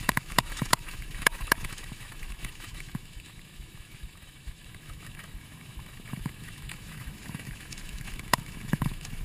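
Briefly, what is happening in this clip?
Riding noise of a Trek Fuel EX full-suspension mountain bike descending a dirt trail: a steady low rumble of wind on the microphone and tyres on dirt.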